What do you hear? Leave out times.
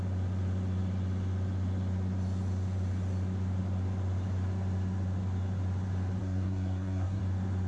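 The diesel engine of a 1943 GE 80-ton switcher locomotive drones steadily under power, with the locomotive's horn sounding four blasts, long, long, short, long: the standard grade-crossing signal.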